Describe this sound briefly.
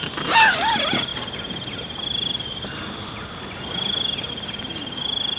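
Insects chirping in high, pulsing tones that run on steadily.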